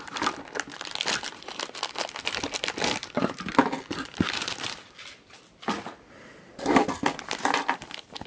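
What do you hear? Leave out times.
Clear plastic packaging bags crinkling and rustling as Beyblade parts are unwrapped by hand.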